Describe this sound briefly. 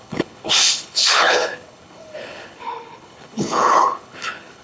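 A man's hard, sharp breathing with the strain of lifting dumbbells near failure in a set of front raises.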